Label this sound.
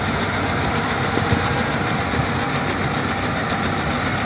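combine harvester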